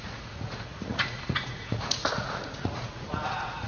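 Hoofbeats of a horse loping on the soft dirt floor of an indoor arena: a run of irregular dull thuds with a few sharper clicks between about one and two seconds in.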